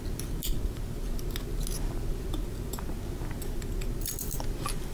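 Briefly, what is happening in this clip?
Small metal clicks and taps of tweezers working lock driver pins and springs out of a brass euro profile cylinder and setting them down in a metal pinning tray. The clicks are scattered and irregular.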